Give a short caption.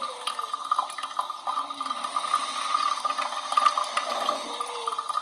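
Coffee machine running: a steady watery hiss.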